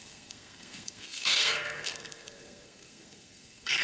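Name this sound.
metal cookware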